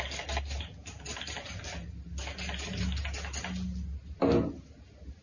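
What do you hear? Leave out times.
Rapid light clicking in quick runs.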